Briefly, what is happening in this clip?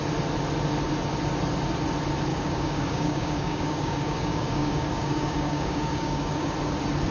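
SCR50M rotary screw air compressor running steadily: a constant mechanical hum with a steady whine over it.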